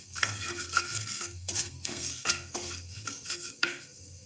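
Wooden spoon stirring and scraping chunks of boiled baby jackfruit through a thick spiced vinegar mixture in a clay pot: a string of irregular scrapes and light knocks against the pot.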